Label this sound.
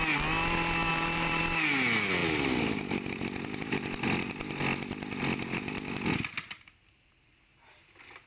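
brush cutter engine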